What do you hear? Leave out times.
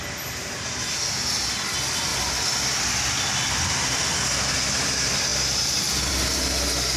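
Traffic passing on a rain-wet road: tyres hiss through the water, swelling as each vehicle goes by.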